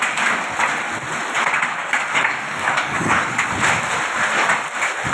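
A hailstorm with rain: hailstones and raindrops pelting wet gravel and puddles as a dense, steady crackle of many small hits. A low rumble joins in the second half.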